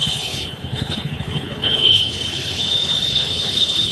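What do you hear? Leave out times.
Motorbike and scooter engines idling in a packed traffic jam, a low pulsing rumble, with horns sounding in steady high tones now and then.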